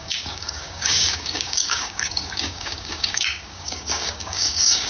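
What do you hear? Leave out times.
Close-miked chewing and biting of braised eggplant and chicken, with many short, sharp mouth clicks and smacks at irregular intervals.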